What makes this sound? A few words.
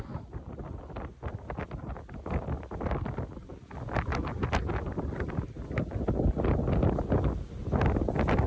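wind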